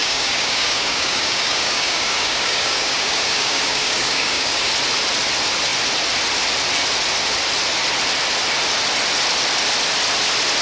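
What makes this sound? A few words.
rain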